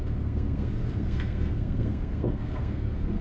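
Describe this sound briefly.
Double-decker bus in motion, heard from inside: a steady low engine and road rumble with frequent short rattles and knocks.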